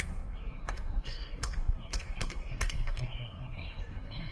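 Casio fx-83GT PLUS scientific calculator keys being pressed one after another: a series of soft, irregular clicks as a number is keyed in.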